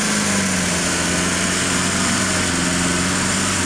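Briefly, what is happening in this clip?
Off-road 4x4's engine running under load as it crawls through a deep rut.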